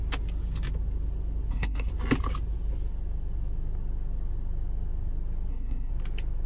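Car engine idling, heard as a steady low hum from inside the cabin, with a few light clicks scattered through it.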